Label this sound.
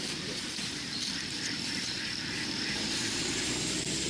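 engine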